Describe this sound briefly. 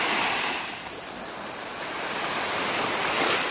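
Small waves washing up on a sandy beach.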